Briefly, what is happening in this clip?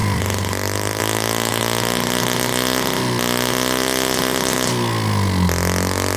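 M12 miniature single-cylinder four-stroke gasoline engine running flat out on nitromethane with pure oxygen fed into its carburetor, screaming at very high revs.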